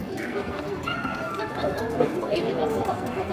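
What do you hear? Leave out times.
Indistinct chatter of several people's voices in a large sports hall.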